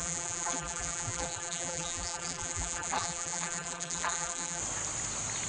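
A steady, high-pitched chorus of insects, with a few sharp clicks about halfway through as chopsticks lift noodles from a metal pot.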